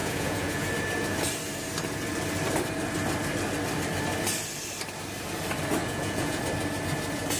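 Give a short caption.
Automatic jumbo toilet-paper roll cutting machine and its conveyor running.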